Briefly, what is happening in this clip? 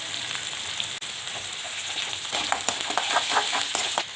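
Chopped onions sizzling in hot oil in an aluminium kadai, steady throughout.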